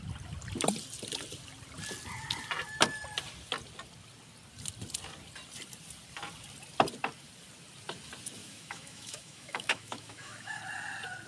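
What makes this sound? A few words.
rooster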